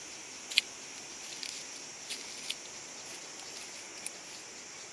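Footsteps on dry leaf litter and rocks: a few faint scattered crackles and clicks, the sharpest about half a second in. Under them a faint steady high insect drone.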